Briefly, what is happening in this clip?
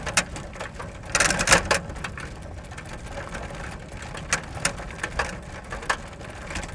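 Bicycles ridden fast: a continuous low tyre rumble under a rapid rattle and clicking of chain and mechanism.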